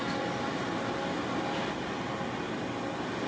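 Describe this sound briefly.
Steady drone of idling heavy engines and street noise, with several steady held tones.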